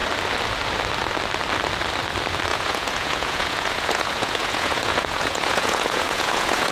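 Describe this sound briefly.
Steady rain falling, with many individual drops ticking sharply over the even hiss of the downpour.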